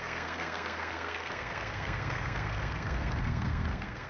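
Audience applauding, a dense patter of clapping, over a low steady drone that swells and grows louder from about two seconds in.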